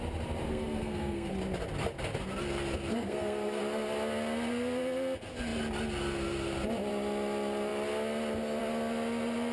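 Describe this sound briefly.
Race car engine heard from inside the cockpit, driven hard around a circuit. Its pitch climbs through the revs and drops sharply at gear changes, several times. In between are longer stretches where the revs fall away slowly.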